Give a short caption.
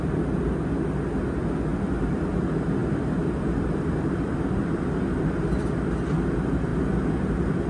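Steady airliner cabin noise at cruise: an even rumble and rushing hiss of engines and airflow heard from a window seat.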